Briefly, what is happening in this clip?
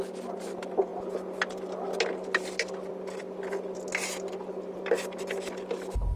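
Books being handled at a bookshelf: scattered light knocks, taps and scrapes as books are pulled from and set back on the shelves.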